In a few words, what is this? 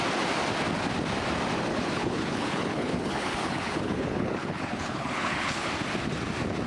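waves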